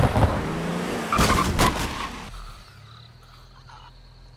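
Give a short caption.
A car's engine revving as it speeds at a person.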